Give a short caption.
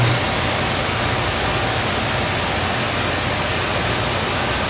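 Steady low electrical hum from a running appliance, over a constant hiss.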